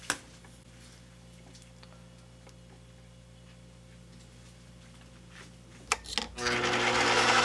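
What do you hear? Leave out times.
Mini lathe spinning an end mill bit in its chuck, milling brass hex stock clamped in the tool post. The first part holds scattered small clicks and taps from setting up the tool holder.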